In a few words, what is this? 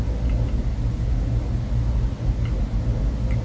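room tone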